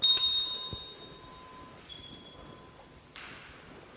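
A small metal bell struck once, sharply and loudly, ringing with several high tones that die away over about a second and a half, followed by a fainter ding about two seconds in. A short scuffing noise comes near the end.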